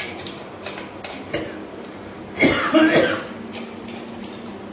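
A person coughs in one loud burst about two seconds in, with a few small clicks and knocks before it.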